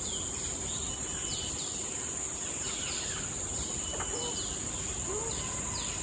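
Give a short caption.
Forest ambience: a steady high-pitched insect drone, with birds calling over it in repeated short notes that slide downward, and a low note repeating steadily underneath.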